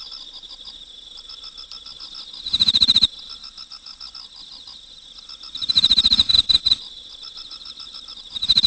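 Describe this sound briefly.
Crickets singing: a steady high trill underneath.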